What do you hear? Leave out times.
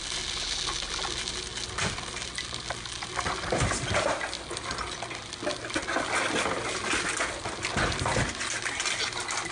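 A five-cup drip coffee maker.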